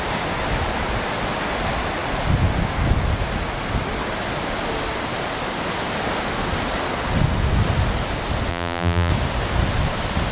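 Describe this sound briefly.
Tall waterfall plunging onto rock, a steady rushing roar of falling water.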